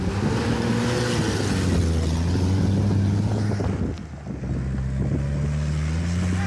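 Mitsubishi Pajero 4x4 engine labouring up a steep rocky slope, its pitch rising and falling with the throttle, with wind rushing on the microphone. After a break about four seconds in, an engine runs on steadily at a higher pitch, with occasional sharp clicks of stones.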